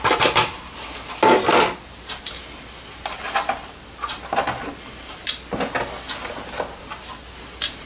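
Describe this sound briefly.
Small chopped pieces of HDPE bottle caps rattling in a plastic tray and pouring into a plastic blender jar.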